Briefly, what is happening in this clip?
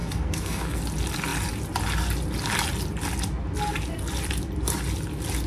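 Bare hands squeezing and kneading raw chicken strips coated in oil, onion and seasoning: an irregular run of soft, wet squelches as the marinade is worked into the meat.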